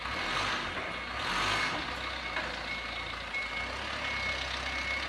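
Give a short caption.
Toyota forklift engine running.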